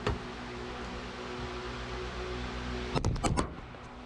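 Electric fan running steadily in a small room. A single light click comes about a quarter second in, then a quick cluster of sharp knocks and clatter a little after three seconds, as the camera is fumbled and nearly dropped.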